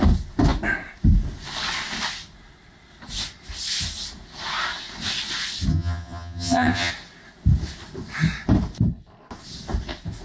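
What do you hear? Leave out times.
Repeated dull thuds and cloth rustling as a judoka in a cotton judogi throws his legs over and rolls on a bare wooden floor, with hard breathing between the moves.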